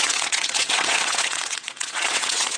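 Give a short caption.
Plastic candy bag crinkling as it is torn and pulled open by hand.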